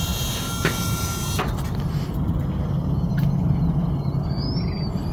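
Hydraulic swing-gate operator's pump running with a steady low hum as the master gate leaf swings closed, with two light clicks in the first two seconds.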